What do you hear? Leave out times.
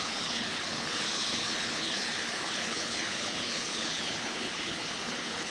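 Steam locomotive venting steam.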